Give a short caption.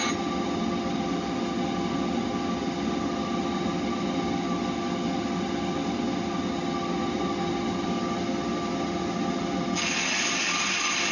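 Bench grinder motor running with a steady hum while a steel woodturning blade is pressed against the spinning wheel, giving a hissing grind.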